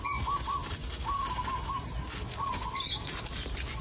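A bird calling in short runs of quick repeated notes, three times, over faint scratchy scrubbing of an abrasive pad on a chrome fork tube.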